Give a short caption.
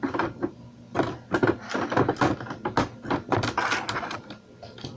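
Lego bricks clicking and clattering as pieces are handled and pressed together: an irregular string of sharp plastic clicks and knocks.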